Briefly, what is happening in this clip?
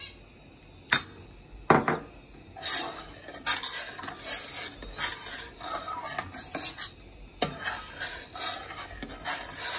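Metal spatula stirring and scraping against a steel pan of boiling milk that lemon juice is curdling for paneer.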